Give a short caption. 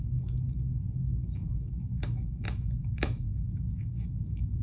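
A person biting into and chewing a chicken wing: irregular mouth clicks and chewing sounds over a steady low hum.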